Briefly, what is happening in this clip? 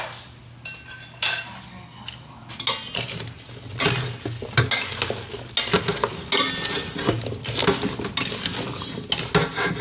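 Chopped cucumber being tossed with salt in a stainless steel bowl: a utensil clinks and scrapes against the metal and the wet pieces shift.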